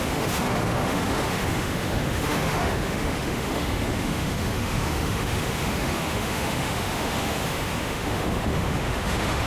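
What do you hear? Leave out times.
Stormy open sea: a steady rush of waves and wind.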